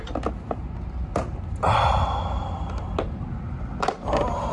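Sharp clicks and knocks of a white plastic line-set cover lid being pressed and snapped onto its channel: the loudest comes about one and a half seconds in, with a quick double click near the end. Between them come long breathy exhales of effort.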